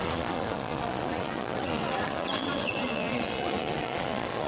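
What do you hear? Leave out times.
Badminton mixed-doubles play on an indoor court: rackets striking the shuttlecock in sharp short taps and court shoes squeaking briefly on the court mat, against a steady background of hall chatter.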